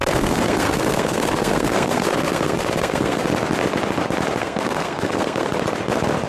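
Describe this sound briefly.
A 50-metre traca firecracker chain going off.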